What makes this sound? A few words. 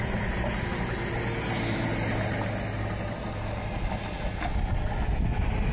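road traffic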